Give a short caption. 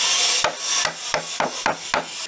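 Hand tool work on wood.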